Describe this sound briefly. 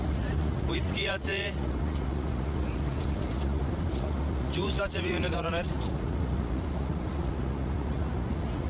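Steady airliner cabin noise in flight: a constant low rumble of engine and air that does not let up.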